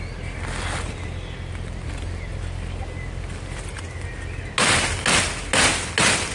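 Folding military shovel tool chopping into a woody stem: after a quiet stretch of faint woodland background, sharp strikes begin about four and a half seconds in and repeat about twice a second, each with a short fading tail.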